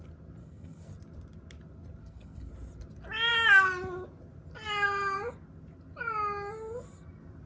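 A kitten meowing three times, each call under a second long and about a second apart, the first the loudest.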